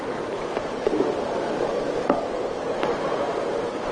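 A steel-tip dart thudding once into a Nodor bristle dartboard, a single sharp hit a little over two seconds in, over a faint steady hum.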